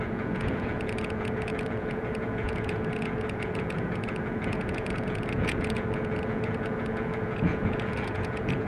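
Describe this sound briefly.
Class 750 'brejlovec' diesel-electric locomotive under way, heard from its cab: the V12 diesel engine gives a steady drone with wheel-on-rail clicks running through it and a few sharper knocks.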